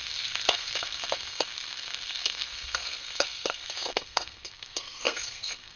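Chopped onions sizzling in hot oil in a metal kadai, stirred with a metal spatula that clicks and scrapes against the pan many times. The sizzle eases off near the end.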